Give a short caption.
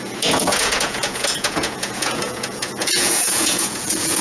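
Metal baking sheet and oven rack clattering and scraping as the tray is slid into the oven, in two long stretches of rattling with a short lull between.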